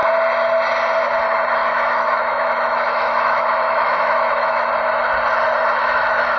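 Jet engines of a Boeing 787 Dreamliner running as the airliner moves on the ground: a steady rush with a held tone and no change in level.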